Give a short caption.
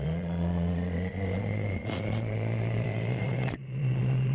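2007 Yamaha YZF-R6's inline-four motorcycle engine accelerating.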